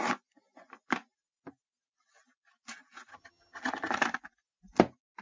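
Cardboard-and-plastic packaging being handled as a small cardboard box is worked open: short bursts of rustling and scraping, a few light clicks, and a sharp knock about four and a half seconds in.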